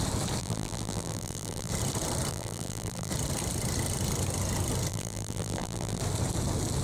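20-inch folding bike (EuroMini Zizzo Campo) rolling along a concrete sidewalk: a steady low rumble of the tyres, with a few light clicks and rattles.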